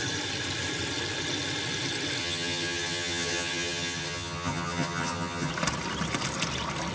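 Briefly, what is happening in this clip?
Kitchen faucet running into a shallow stainless steel sink.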